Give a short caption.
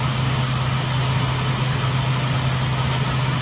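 Steady hum and rush of a fume extractor fan, with the high hiss of a 20 W laser working a black-coated aluminium shim.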